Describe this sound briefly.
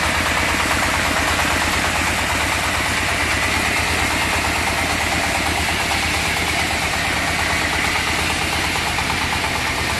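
Jiang Dong single-cylinder diesel engine running steadily at an even pace, driving a trailer-mounted band sawmill.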